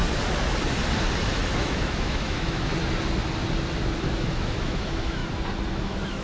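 Heavy surf: large waves breaking and crashing onto a beach in a continuous rushing wash, with wind.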